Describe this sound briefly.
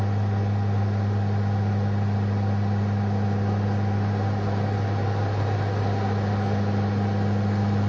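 Cabin drone of a small propeller plane in level flight: a steady engine-and-propeller hum with a strong low tone, heard from inside the cabin.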